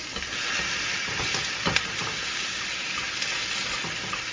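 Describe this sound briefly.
Scrambled eggs and cherry tomatoes sizzling in oil in a square egg pan, with wooden chopsticks tapping and scraping the pan as they stir.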